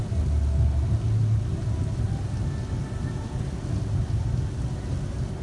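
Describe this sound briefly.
Gantry CNC milling machine face milling a large metal plate with an extension head: a continuous, loud machining rumble from the cutter and spindle.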